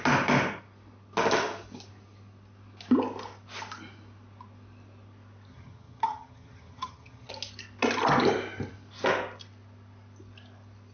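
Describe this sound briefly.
Liquid ceramic glaze sloshing and splashing in a bucket and a ceramic bowl as the glaze is worked by hand and poured.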